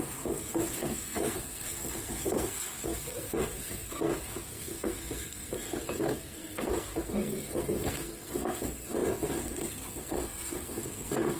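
A spatula stirring and scraping minced mutton (keema) around a non-stick frying pan in repeated, irregular strokes over a steady sizzle of the meat frying. The freshly added ground spices are being mixed in.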